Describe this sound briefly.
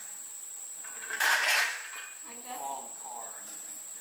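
Metal convertible hand truck clanking and rattling as it is handled, rolled over concrete and laid down.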